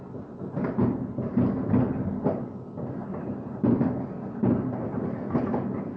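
New Year's Eve fireworks going off outside in an irregular series of bangs, heard from indoors through a glass door. The two loudest come about three and a half and four and a half seconds in.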